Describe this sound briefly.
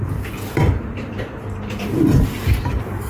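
Kitchen handling of draining, half-cooked rice and steel cookware.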